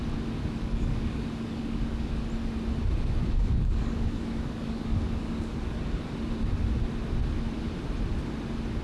Ballard Locks - Ballard Locks #1
The Hiram M. Chittenden Locks, popularly known as the Ballard Locks, raise and lower boats traveling between freshwater Lake Washington and saltwater Puget Sound, a difference of 20 to 22 feet (depending on tides). A couple hundred yards downstream is a scenic overlook, almost directly beneath the Burlington Northern trestle bridge shown on the cover. From that spot we hear a portrait of commerce in 3-dimensions: by land, by air and by sea.
Major elements:
* The distant roar of the lock spillway and fish ladder
* Alarm bells signifying the opening of a lock
* Boats queuing up to use the lock
* Two freight trains passing overhead (one long, one short)
* A guided tour boat coming through the lock
* Planes and trucks
* Two walkers
* Seagulls and crows